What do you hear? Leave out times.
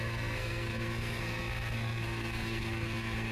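Tomos 10 two-stroke outboard motor running steadily at cruising speed, with water rushing along the hull of the small boat.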